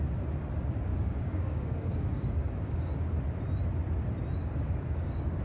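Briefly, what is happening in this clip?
Steady, heavy roar and rumble of floodwater pouring through the open spillway gates of the Sardar Sarovar Dam into the river below.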